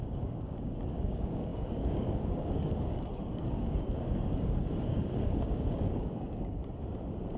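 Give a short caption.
Mountain bike descending a dirt singletrack at speed: wind buffeting the bike-mounted camera's microphone over the rumble of tyres on the trail, with scattered clicks and knocks from the bike.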